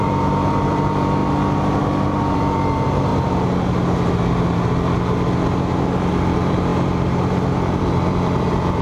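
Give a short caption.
Denney Kitfox light aircraft's engine and propeller droning steadily, heard from inside the cockpit.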